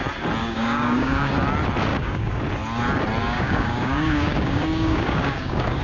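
Small two-stroke scooter and moped engines revving, several at once. Their pitch repeatedly climbs and drops as the riders work the throttle.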